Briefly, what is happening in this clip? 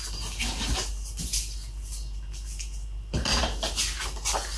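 Paper being handled on a craft table: scattered light rustles and taps.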